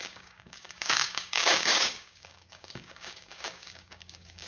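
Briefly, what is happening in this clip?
Clear plastic kit packaging crinkling and crackling as it is handled and opened.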